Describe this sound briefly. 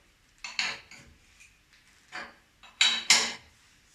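Metal-on-metal clinks of a wrench on the rear axle nuts and chain adjusters of a moped, as its drive chain is tensioned. A handful of sharp clinks.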